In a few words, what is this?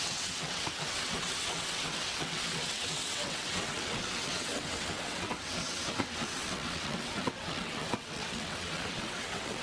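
steam locomotive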